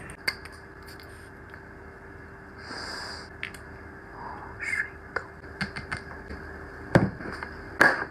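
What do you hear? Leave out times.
Handling sounds.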